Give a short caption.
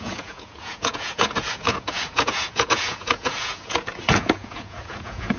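Microfiber towel being handled and rubbed over a car's plastic under-dash panel.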